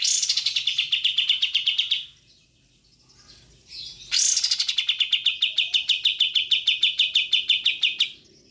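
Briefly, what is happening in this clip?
Kapas tembak bulbul singing in rapid-fire bouts.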